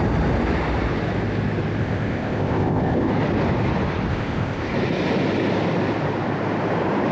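Ocean surf washing and breaking over shoreline rocks, a steady rushing wash that surges louder a few times as waves come in.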